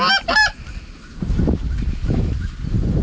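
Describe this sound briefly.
Snow geese calling.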